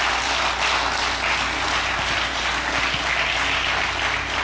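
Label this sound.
applause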